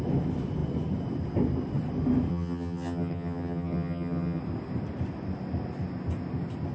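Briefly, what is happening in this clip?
Tram running along the track, heard from the driver's cab.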